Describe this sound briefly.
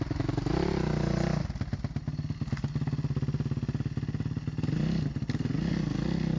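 Dirt bike engine revving hard close by.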